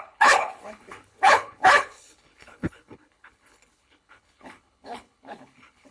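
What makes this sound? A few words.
dog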